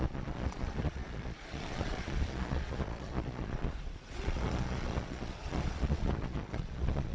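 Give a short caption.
Storm wind buffeting the microphone in gusts, with a pack of motocross motorcycles racing on the beach in the distance underneath.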